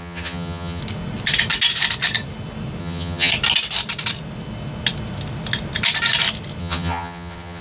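Three short bursts of metallic clicking and rattling as a cordless drill and its 5/16-inch bit are handled and set against the generator's steel frame rail.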